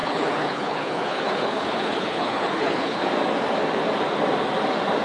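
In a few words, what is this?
pressure washer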